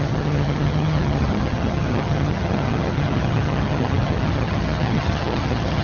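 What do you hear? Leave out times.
Ocean surf breaking and washing on a beach, a steady rushing hiss.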